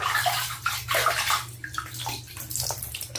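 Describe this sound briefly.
Water splashing and sloshing in a plastic basin as a kitten is washed by hand, in bursts.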